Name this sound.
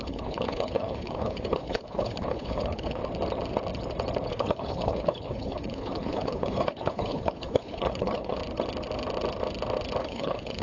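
jeep engine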